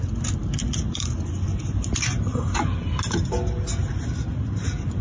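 Scattered light clicks and scrapes of a small screwdriver working at the plastic retaining clip on a transmission cooler line, about half a dozen irregular clicks over a low steady hum.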